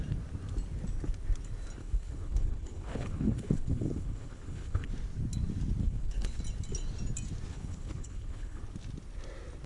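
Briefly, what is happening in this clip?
Climbing gear, carabiners and cams racked on a harness, clinking in scattered light clicks as a climber jams up a granite crack.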